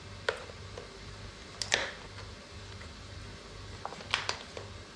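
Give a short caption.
Hands working at a sealed package of meatballs, trying to get it open: scattered crinkles and sharp clicks.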